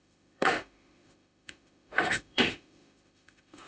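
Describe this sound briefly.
Plastic parts of a homemade water pump (cream-jar body, PVC pipe outlet) being handled by hand.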